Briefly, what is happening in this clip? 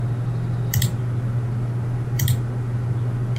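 Computer mouse button clicking.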